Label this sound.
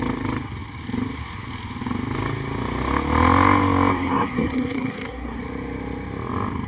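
ATV engine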